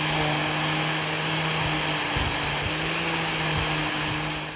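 Angle grinder with a sanding disc running steadily, faint, as it sands a wooden sword handle; the sound fades out at the very end.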